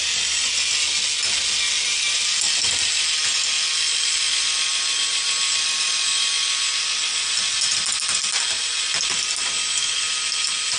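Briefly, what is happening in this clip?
K'nex ball machine running: the motorised lifts run steadily with a ratcheting click, while plastic balls clack along the tracks in scattered clusters of sharp clicks.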